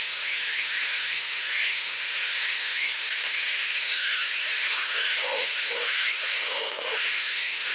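Dense chorus of small animals calling outdoors: a steady high drone under short chirps repeated about twice a second, with a couple of faint clicks. It cuts off suddenly near the end.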